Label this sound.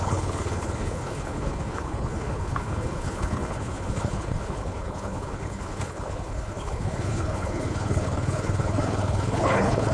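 motorcycle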